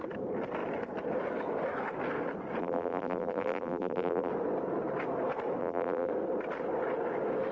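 Skateboard wheels rolling on asphalt, a steady rumble broken by frequent sharp clicks and clacks of the board as tricks are done.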